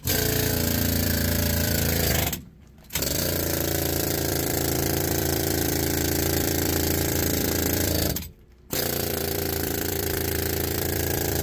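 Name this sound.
jackhammer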